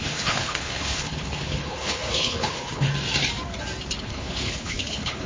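Hands handling a clay pot and a plastic bag: scattered rustles and light scrapes that come and go irregularly.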